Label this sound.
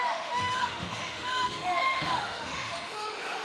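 basketball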